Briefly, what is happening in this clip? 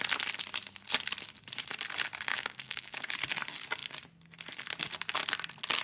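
Foil and plastic wrappers being torn and crinkled by hand off a surprise egg and its toy: a few sharp snaps early, a short stretch of crinkling.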